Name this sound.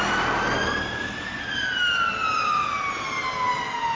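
ambulance siren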